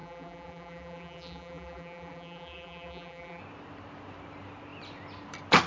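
Recurve bow shot: a sharp snap from the string's release near the end, followed by a short click. Before it, faint bird chirps over a faint steady hum.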